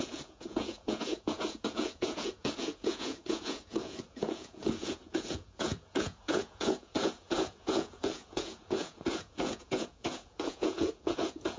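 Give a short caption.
A shoe being polished.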